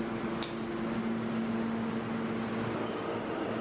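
New York City subway train running beside the platform: a loud rumble with a steady low motor hum, cutting off suddenly near the end.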